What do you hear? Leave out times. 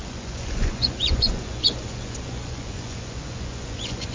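Small birds chirping.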